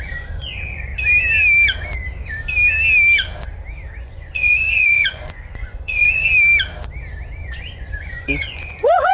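Harpy eagle calling: a series of high whistled calls, each under a second, repeated about every one and a half seconds. Near the end a person gives a loud, rising-and-falling 'woohoo' call.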